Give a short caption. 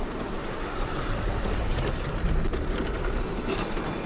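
Miniature ride-on train running along its track, a steady rumble of wheels and carriages with a few sharp clicks.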